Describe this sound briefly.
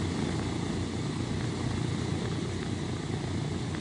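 Boeing B-17 Flying Fortress with all four Wright R-1820 Cyclone nine-cylinder radial engines running together at a steady idle while the bomber stands still.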